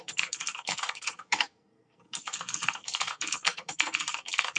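Computer keyboard typing: two quick runs of keystrokes with a short pause about two seconds in, as a password is typed in.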